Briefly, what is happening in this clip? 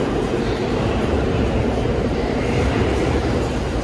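Heavy rain pouring down over city street traffic: a steady, loud wash of noise with a low rumble underneath.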